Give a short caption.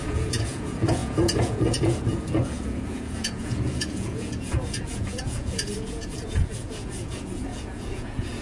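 Metal clinking and scraping as a hexagonal tube socket wrench is worked by hand on the nut at the centre of a washing machine's tub, with irregular knocks and a low rumble underneath.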